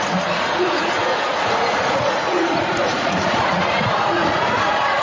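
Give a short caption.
Basketball arena game sound: a ball dribbling on the hardwood over a steady hum of crowd voices.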